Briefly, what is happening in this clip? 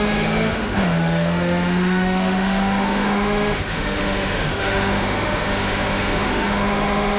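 Classic Mini race car's engine heard from inside the cabin, pulling hard through the gears.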